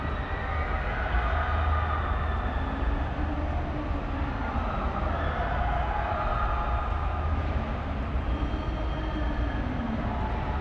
Berlin, Littenstr., courtyard
Berlin, Littenstr. courtyard, sounds and echos of the christmas fun fair vis-a-vis.
(tech note: SD702, NT1a A-B 60cm)
Berlin, Germany, 22 December 2011